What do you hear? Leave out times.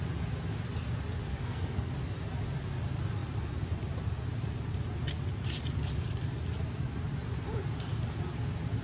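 Outdoor ambience: a steady high insect drone over a steady low rumble, with a few faint scattered clicks.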